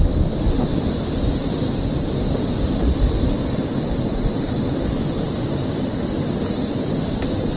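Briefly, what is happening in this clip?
Portable gas camping stove burning under a pot as water heats: a steady hiss over an uneven low roar.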